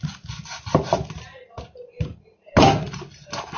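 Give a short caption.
A heavy kitchen knife hacking through raw chicken onto a wooden cutting board.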